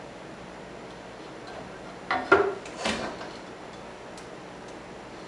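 Wooden pieces handled and set down on a scroll saw's metal table: a sharp knock about two and a half seconds in, then a softer clatter half a second later, over steady faint background noise.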